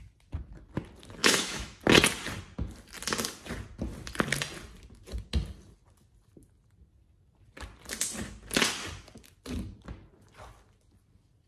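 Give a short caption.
A large batch of glossy, glitter-flecked slime being kneaded, pressed and stretched by hand, making sticky crackling and clicking pops.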